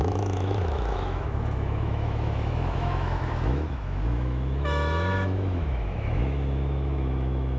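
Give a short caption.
Suzuki Hayabusa's inline-four engine accelerating through traffic in its A riding mode. Its note climbs and drops with the gear changes.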